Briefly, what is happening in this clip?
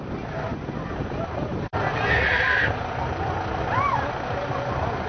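Street parade crowd noise.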